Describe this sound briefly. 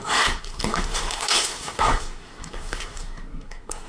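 Hands tearing open and handling hockey card packs and boxes: irregular crinkling and rustling of wrapper and cardboard, with sharp clicks.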